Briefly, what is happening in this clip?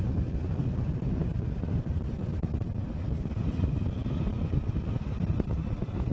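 Vehicle driving along a jungle road: a steady, rough low rumble of engine and road, with wind buffeting the microphone.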